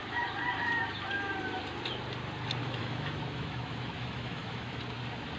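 A rooster crows once, a pitched call about a second and a half long near the start, over a steady low hum. A few faint clicks follow.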